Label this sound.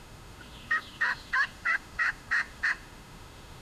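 turkey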